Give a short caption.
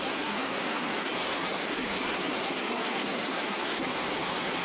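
Steady rush of a small mountain stream running over a rocky bed, an even hiss with no breaks.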